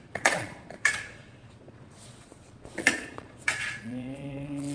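Fencing blades clashing: about four sharp, short metallic clinks at irregular intervals as the blades meet during the lesson drill. From about four seconds in, a man's voice holds one low steady tone.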